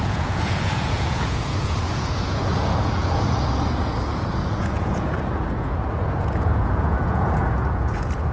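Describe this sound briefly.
Steady outdoor traffic noise.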